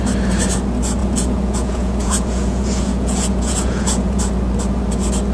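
Black felt-tip marker writing words on paper: a quick, irregular run of short, faint strokes.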